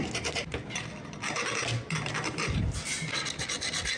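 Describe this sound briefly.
Irregular scraping and rubbing of a square steel tube piece being handled and slid over a wooden board.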